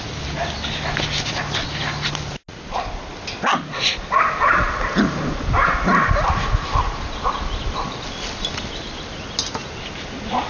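Month-old Samoyed puppies yipping and giving small barks, a string of short high calls mostly between about four and seven seconds in. Just before them comes a single sharp knock, the loudest sound here.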